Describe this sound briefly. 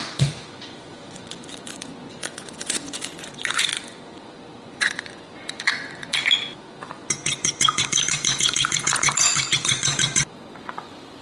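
A silicone spatula scrapes and mixes cream cheese, sugar and sour cream in a glass bowl with soft, scattered scraping.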